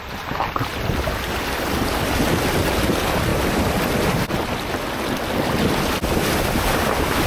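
Water churning and splashing around an AWD vehicle's tyre as it drives through a shallow river crossing, a loud steady rushing noise.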